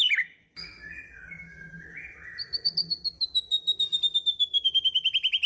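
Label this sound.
songbird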